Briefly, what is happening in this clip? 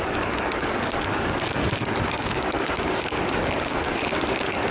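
Clear plastic fruit-snack pack crinkling and crackling in a hand.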